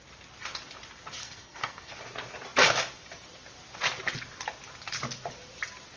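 Sheets of notebook paper crackling and rustling as they are crumpled and torn by hand over a tub of soaking paper pulp for papier-mâché. A string of irregular crackles, the loudest crunch coming about three seconds in.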